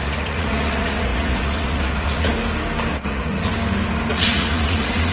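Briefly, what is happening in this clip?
Construction-site diesel machinery running steadily.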